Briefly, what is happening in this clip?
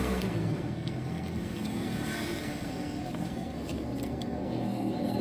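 A motor vehicle's engine running.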